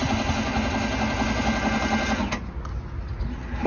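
Electric lift motor of a portable self-lifting pallet stacker running steadily as the forks rise, a fast even whir that cuts off abruptly about two and a half seconds in as the forks reach their highest point. A few faint clicks follow near the end.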